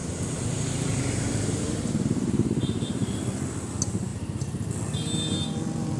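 Road traffic passing close by: motorcycles, a scooter and a three-wheeled auto-rickshaw running their small engines, with one engine rising in pitch near the end as the auto-rickshaw goes past. A few short high beeps sound over the traffic.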